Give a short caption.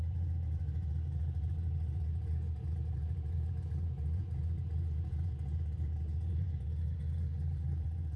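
1992 Fox-body Ford Mustang's engine idling steadily, heard loud from behind the car near its exhaust outlets.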